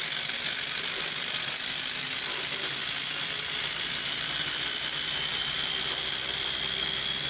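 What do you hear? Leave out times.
Homemade RC helicopter main rotor gearbox under test, driven by a small electric motor with the rotor head spinning: a steady mechanical whir of meshing gears with a high-pitched whine.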